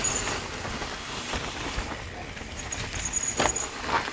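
Mountain bike rolling over a dirt singletrack trail: tyre noise and the rattle of the bike over the trail surface, with a couple of sharp knocks near the end.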